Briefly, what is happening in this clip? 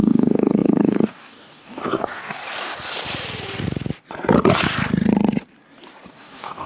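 Jaguar roaring.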